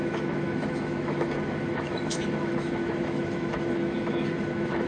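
Cabin noise inside a Boeing 737-900ER taxiing: the CFM56-7B jet engines running at low thrust, a steady rush with a constant hum and whine, heard through the fuselage. Faint irregular knocks sound over it.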